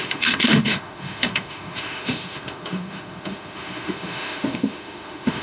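Clicks and knocks of wooden motorhome cupboard doors and their metal catches being handled. The loudest cluster comes about half a second in, with smaller knocks scattered after it.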